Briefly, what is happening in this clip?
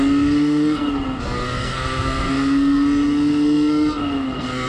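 Beta RR50 Track's 50cc two-stroke engine, its rev limiter disconnected, accelerating hard.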